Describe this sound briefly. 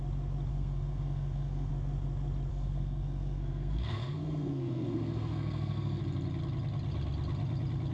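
Exhaust of a 1995 Ford F150's 302 V8, fitted with a remote exhaust cutout.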